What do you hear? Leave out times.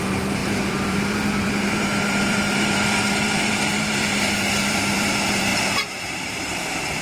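A heavy machine's engine running at a steady pitch.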